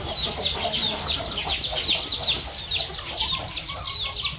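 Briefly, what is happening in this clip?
A backyard flock of chickens clucking, with a rooster crowing, over a steady high chatter of small calls.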